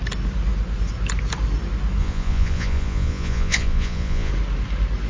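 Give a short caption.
Lure being retrieved on a spinning reel: a steady low rumble with several sharp clicks.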